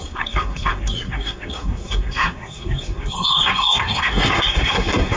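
A yellow Labrador puppy panting rapidly, about four breaths a second. Halfway through there is a brief pitched whine, then a louder stretch of rustling and knocking as the dog gets up inside its wire crate.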